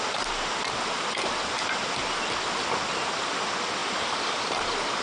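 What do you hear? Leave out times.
Garden hoes chopping into loose soil.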